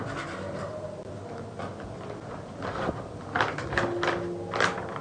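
Paper rustling and crinkling as the slashed strips of a paper sewing pattern are folded over and pressed flat by hand, with several short rustles in the second half.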